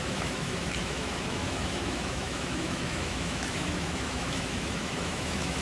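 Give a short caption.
Steady, even hiss of background noise with a few faint, sharp clicks scattered through it.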